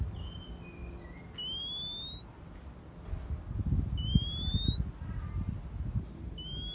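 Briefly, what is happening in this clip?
Oriental magpie-robin calls.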